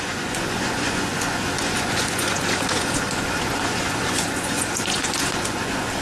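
Close-up kitchen handling sounds of a damp rice paper roll stuffed with lettuce, carrot, red cabbage and bulgogi being folded and wrapped by hand: soft squishes and crinkles with small scattered clicks, over a steady low hum.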